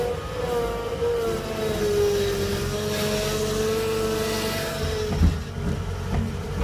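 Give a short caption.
John Deere 318 skid steer's diesel engine working under load while pushing through brush, its pitch sagging and recovering as the load changes. A few sharp knocks and cracks come from branches and the bucket.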